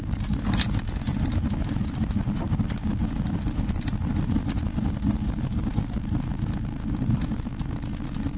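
4x4 vehicle driving slowly over a rough dirt track, heard from inside the cab as a steady low engine and road rumble.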